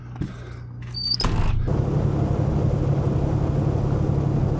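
A few clicks and knocks over a Peterbilt semi-truck's running diesel engine. About one and a half seconds in, this gives way to the steady drone of the truck's engine and road noise while driving.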